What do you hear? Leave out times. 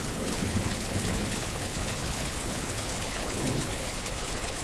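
Heavy rain falling steadily on a wet surface.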